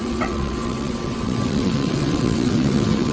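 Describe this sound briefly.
Hydraulic scrap metal baler's power unit running steadily.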